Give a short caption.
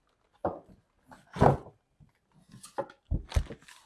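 Plastic bag around a microphone crinkling and rustling in gloved hands, with a cardboard box being handled and scraped.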